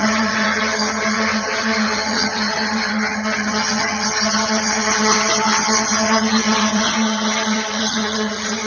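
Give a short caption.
Foldable brushless-motor quadcopter drone in flight, its four propellers giving a steady buzzing hum with a clear pitch.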